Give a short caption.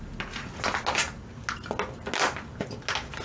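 Close-up crunching and crinkling of someone eating: irregular crisp crackles.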